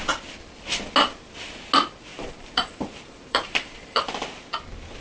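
A scattering of light clicks and knocks, irregularly spaced about one every half second, some with a short creak, from a person moving about and shifting his weight on a wooden attic floor.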